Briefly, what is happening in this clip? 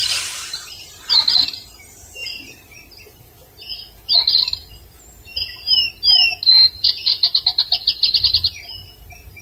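Birds chirping faintly in the background: scattered short chirps and a few sliding whistled notes.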